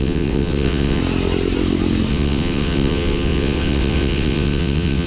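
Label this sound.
airplane engine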